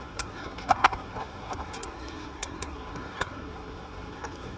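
Light metallic clicks and ticks from small steel pistol-lock parts and hand tools being handled, scattered irregularly and mostly in the first three and a half seconds, over a faint steady high hum.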